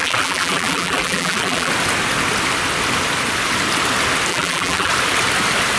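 Steady rushing of a flood-swollen river, its fast muddy current pouring past a snag of brush below a bridge. A couple of brief clicks come right at the start.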